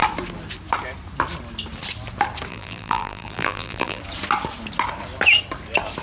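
Pickleball paddles and a plastic pickleball in a fast doubles rally: a sharp pock about every half second, from paddle hits and bounces on the hard court.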